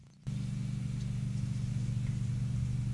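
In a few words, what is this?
machine hum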